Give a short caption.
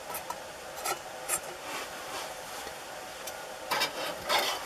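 Sporadic sharp clicks, knocks and short scrapes as a wood fire is tended in a metal drum stove.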